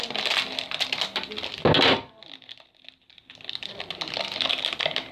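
Small foil-plastic wrapper bag crinkling and crackling as it is cut with scissors, with one thump about two seconds in. After a short pause the wrapper crackles again as fingers pull it open.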